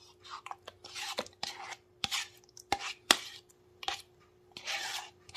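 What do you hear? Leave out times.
Plain yogurt being spooned into a plastic mixing bowl.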